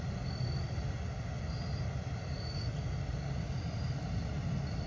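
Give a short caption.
Outdoor background of a steady low rumble.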